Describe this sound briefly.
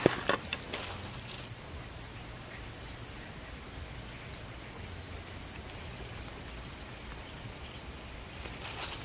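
Chorus of insects trilling, a steady high shrill pulsing.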